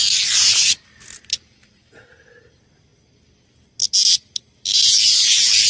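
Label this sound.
cicada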